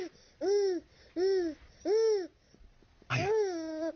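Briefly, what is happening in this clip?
A baby laughing hard.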